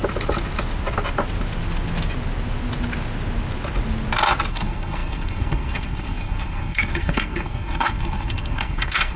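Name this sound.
engine parts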